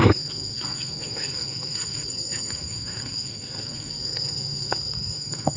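Steady high-pitched insect drone, holding at two pitches, with a few faint ticks. It comes in as a louder rustling noise cuts off about a third of a second in.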